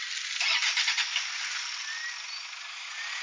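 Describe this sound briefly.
African elephant splashing and spraying water with its trunk in a waterhole: a steady watery hiss.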